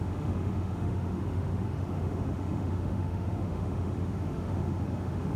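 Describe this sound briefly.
Seaplane's propeller engine droning steadily, heard from inside the passenger cabin: a constant low hum with rushing noise over it.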